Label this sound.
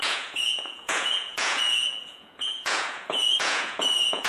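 fireworks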